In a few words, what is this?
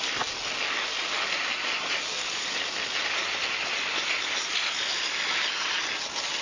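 garden hose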